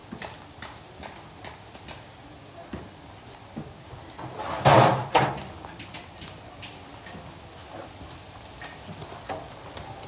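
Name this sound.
cooking pot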